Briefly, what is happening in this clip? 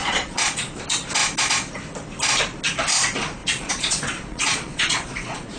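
People chewing and biting into fried chicken.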